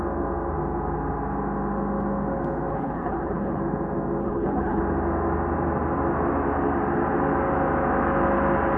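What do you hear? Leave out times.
32-inch Oetken Komet No. 3 gong played continuously with a soft felt mallet, no single strike standing out, its dense wash of many overlapping tones swelling steadily louder and brighter.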